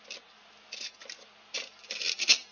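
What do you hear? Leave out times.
Pork rinds rustling and rattling as more are added to a food processor bowl.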